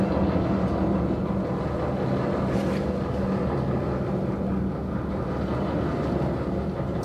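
Steady running motor drone with a low hum, cutting off suddenly just before the end.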